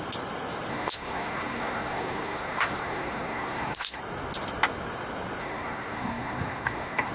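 Sharp metallic clicks of a PK5.1 semiautomatic folding knife's blade and lock mechanism as the blade is swung and locked. There are about eight clicks, the loudest a quick double click about four seconds in, with a strong single click about a second in and faint ticks near the end.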